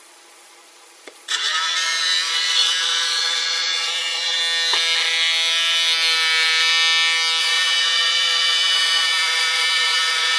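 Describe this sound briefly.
A few clicks.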